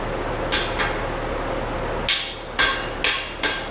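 Rubber mallet tapping a foot cap onto the end of a steel shelving post: one tap, then four more in a row about half a second apart in the second half.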